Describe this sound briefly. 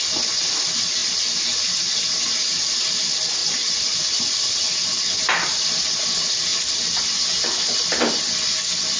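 Pan of pinakbet vegetables simmering under a glass lid on a gas burner: a steady watery hiss, with a few scattered clicks.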